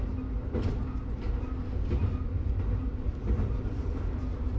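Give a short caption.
Diesel railcar running along the track, its engine and wheels rumbling steadily, with wheels clicking over rail joints at irregular intervals.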